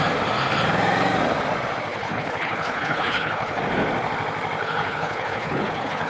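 Kawasaki Ninja 650's parallel-twin engine idling steadily as the bike creeps in to park.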